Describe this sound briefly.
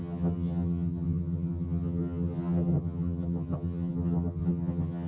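Steady low rumble of wind buffeting the microphone, with a few faint knocks scattered through.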